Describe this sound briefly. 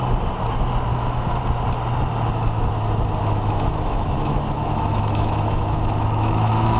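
Touring motorcycle engine running under way.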